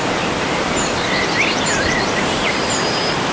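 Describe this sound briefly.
Outdoor countryside ambience.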